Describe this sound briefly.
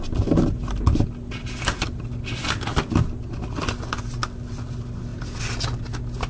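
Paper rustling and page handling on a small spiral-bound Rollbahn notebook: light scratchy rustles and clicks as the cover and pages are turned, with a few sharper taps.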